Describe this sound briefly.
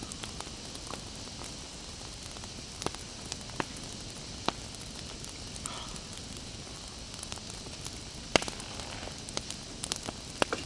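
Small wood campfire crackling.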